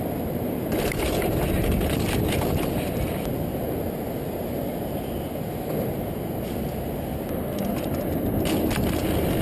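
Downhill mountain bike rolling and rattling over ramps and concrete, with sharp clatters about half a second in and again near the end, over a steady low rumble of freeway traffic and wind.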